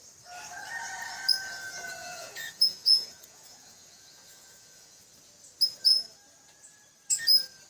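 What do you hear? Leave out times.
Blue-crowned hanging parrots (serindit) calling to each other with thin, high-pitched chirps and squeaks at irregular intervals.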